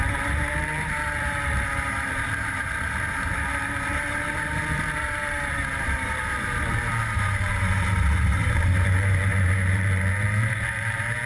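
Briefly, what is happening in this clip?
Rotax two-stroke kart engine at racing speed, heard from on board the kart.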